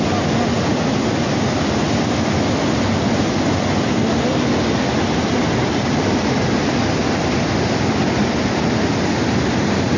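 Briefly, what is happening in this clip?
Whitewater of a boulder-strewn mountain river rushing steadily over rapids.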